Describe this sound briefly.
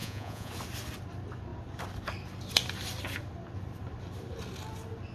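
Sheets of construction paper rustling and sliding against each other as they are sorted by hand on a desk, with a few sharp crackles, over a steady low hum.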